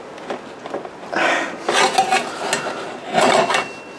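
Sheet metal being bent by hand over a steel pipe in a vise to form an expansion-chamber cone section: metal scraping and rubbing on metal, a few light clinks, then a cluster of sharp metallic clanks about three and a half seconds in.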